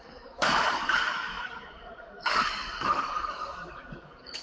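Badminton rackets striking a shuttlecock in a rally: three sharp hits about two seconds apart, each followed by a long echo in the hall.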